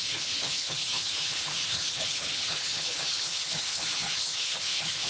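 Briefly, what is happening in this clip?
A steam locomotive hissing steam loudly and steadily, over the low rumble and clatter of a train's running gear on the rails.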